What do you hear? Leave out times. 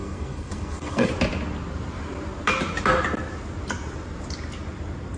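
Kitchen utensils and a nonstick frying pan being handled, with a few light clicks and knocks.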